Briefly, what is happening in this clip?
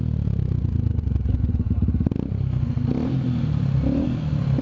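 Yamaha XT 125 X single-cylinder four-stroke engine running through a GPR Furore Nero aftermarket silencer, idling and revved in throttle blips.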